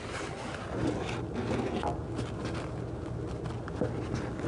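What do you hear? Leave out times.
Handling noise from a phone held against a wet chamois cloth while it is being wrung out: faint rubbing, with three sharp knocks.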